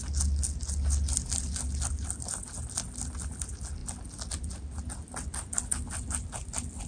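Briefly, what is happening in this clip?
Two rabbits munching leafy greens (lettuce, collard greens, parsley): fast, crisp crunching and the tearing of leaves.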